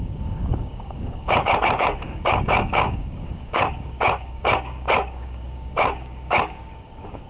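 Airsoft rifle firing semi-automatic: a quick string of about seven shots starting about one and a half seconds in, then single shots roughly every half second for about three seconds more.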